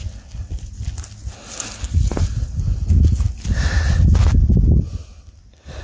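Soft knocks and rustling in dry grass and leaf litter, with low bumps from a hand-held microphone being handled, as a hand moves in through the litter. It comes in uneven stretches and goes quiet shortly before the end.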